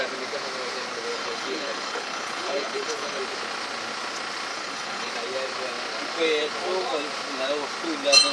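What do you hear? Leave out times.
Boat engine running under people talking.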